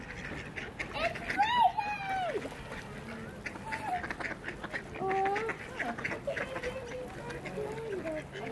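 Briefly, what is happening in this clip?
A flock of mallards quacking on the water, many overlapping quacks.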